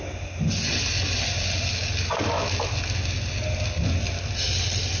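Marinated chicken tikka pieces sizzling faintly and steadily on a wire rack over an open gas flame as they char. A couple of soft knocks come from metal tongs setting more pieces on the rack.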